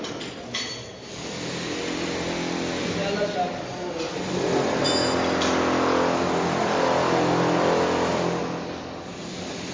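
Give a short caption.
Voices and a steady machine hum.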